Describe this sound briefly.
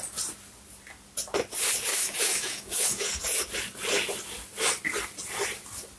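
Handheld whiteboard eraser rubbed back and forth across the board in quick repeated strokes, a soft scratchy swishing.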